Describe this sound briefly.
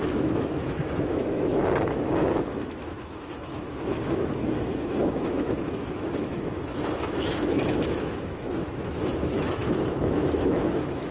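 Car driving on a gravel dirt track, heard from inside: a steady rumble of tyres on gravel.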